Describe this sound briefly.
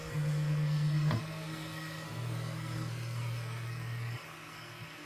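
TwoTrees SK1 CoreXY 3D printer's stepper motors shaking the toolhead during its input-shaper (vibration) calibration.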